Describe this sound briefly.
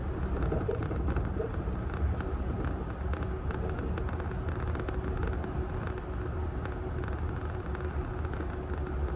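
Yurikamome rubber-tyred automated guideway train running along its elevated track, heard from inside the car: a steady low rumble with a constant hum and faint scattered ticks.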